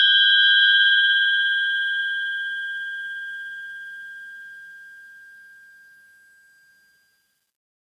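A single bell ding, struck just before and left ringing, fading out over about five seconds.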